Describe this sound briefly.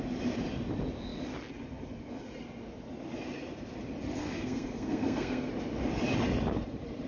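Double-stack container well cars of a freight train rolling past at speed.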